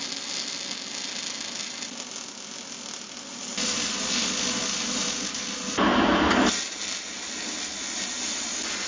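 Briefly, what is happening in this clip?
MIG welding on sheet steel: the arc crackles and hisses in several runs, stopping and starting again a number of times.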